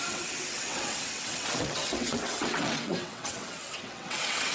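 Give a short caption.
Pneumatic carton erector running: a steady hiss of compressed air with clattering knocks from the forming mechanism as cardboard boxes are pulled open and folded.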